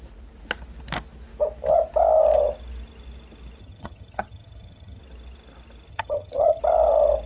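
Spotted dove cooing twice, about four seconds apart: each phrase is a couple of short notes running into a longer, louder coo. A few sharp clicks fall between the phrases.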